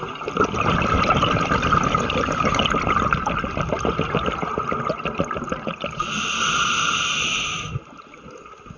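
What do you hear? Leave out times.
Scuba regulator breathing underwater.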